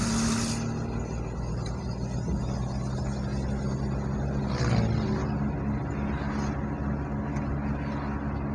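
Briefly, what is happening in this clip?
Steady engine and road noise of a car driving in traffic, a low rumble with a constant engine hum.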